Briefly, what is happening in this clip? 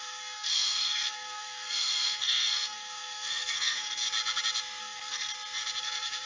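Bench power tools running with a steady motor hum as a small metal tsuba (sword guard) blank is cut on a bandsaw and shaped on a belt grinder. Short bursts of grinding hiss come again and again each time the metal is pressed to the blade or belt.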